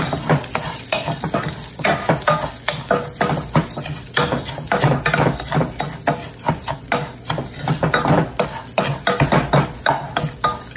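Wooden spoon stirring dry long-grain rice in hot oil in a nonstick pot: irregular scraping strokes across the pan bottom as the grains rustle, with the oil sizzling while the rice toasts before the liquid goes in.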